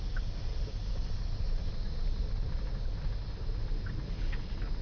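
Ford Ranger FX4 Max pickup driving on a narrow rough road: a steady low rumble of engine and tyres, with a few faint knocks.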